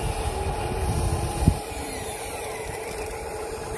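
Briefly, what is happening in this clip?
Radio-controlled Huina excavator and dump trucks working in mud: a steady whine of small electric motors and gears.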